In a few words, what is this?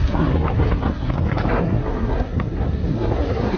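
wind noise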